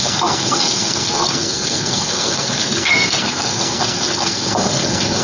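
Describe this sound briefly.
Kitchen tap running steadily, with irregular short knocks of a knife cutting raw chicken on a wooden cutting board.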